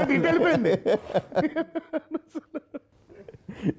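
A man laughing heartily in short, rhythmic bursts that fade out over about three seconds.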